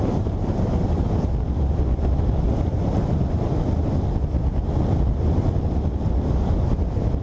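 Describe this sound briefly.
Steady wind buffeting the microphone at road speed on a 2006 Yamaha FJR1300 sport-touring motorcycle, with the bike's running engine and road noise underneath.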